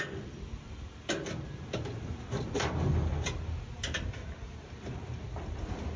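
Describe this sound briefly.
Sharp metallic clicks and knocks at irregular intervals from a screwdriver working at a ball-bearing drawer slide rail inside a metal filing cabinet, over a low steady rumble.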